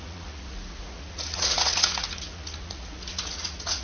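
Clattering and rustling as a parchment-lined loaf pan is lifted off a wire cooling rack and set down on the counter, with a few small clicks after, over a steady low hum.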